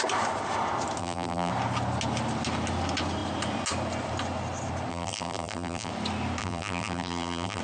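Irregular sharp metallic clicks and taps as a cable lug is fitted and tightened onto a golf-cart battery terminal post, hooking up the positive lead of the 48-volt pack. The loudest click comes about four seconds in.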